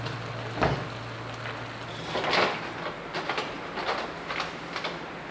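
Ground beef frying with a steady sizzle in an aluminium pot, with a sharp clink about half a second in. From about halfway through comes a run of scrapes and knocks as a wooden spoon stirs the meat against the pot.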